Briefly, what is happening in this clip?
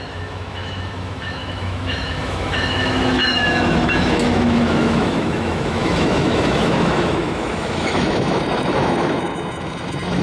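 Amtrak Surfliner passenger train approaching and passing.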